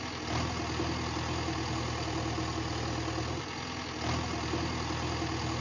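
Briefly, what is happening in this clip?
Tractor engine running steadily.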